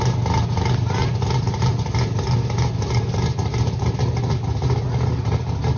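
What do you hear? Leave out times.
Loud, steady exhaust of modified street cars rolling slowly past, the low engine rumble holding with no sharp revs.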